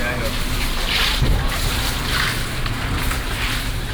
埔心新興街, Yangmei Dist. - walking in the traditional market area
walking in the traditional market area, Ready to operate in the market
Taoyuan City, Taiwan, 26 August 2017, 06:31